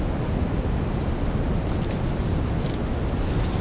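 Satin crinkle ribbon rustling and crinkling faintly as fingers pleat and press it onto a card disc, over a steady low hum.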